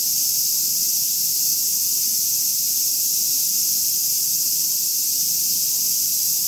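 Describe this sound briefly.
Cicadas buzzing in a steady, high-pitched chorus.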